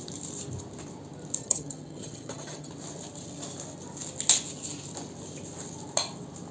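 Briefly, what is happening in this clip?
Garlic cloves being peeled with a kitchen knife: scattered small clicks and scrapes of the blade on the cloves and their papery skins.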